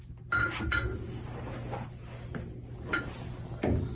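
Sharp metallic clanks with a short ringing tail: two close together about half a second in, and two more near the end. A faint steady low hum runs underneath.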